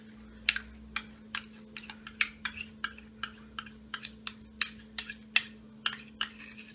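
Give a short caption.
Metal fork clinking and scraping against a ceramic plate in many quick, irregular taps while mayonnaise is stirred into a dressing, over a steady low hum.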